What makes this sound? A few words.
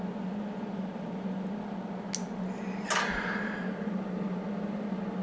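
power tool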